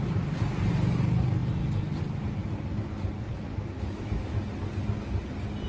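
Low, steady hum of a motor vehicle's engine running, louder for the first couple of seconds and then holding steady.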